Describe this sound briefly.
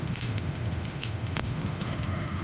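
Wood campfire crackling, with sharp irregular pops and snaps from the burning logs over a low steady rush of flame.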